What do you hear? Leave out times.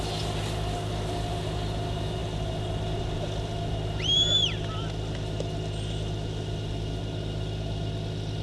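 An engine running steadily with a constant low hum, unchanging throughout.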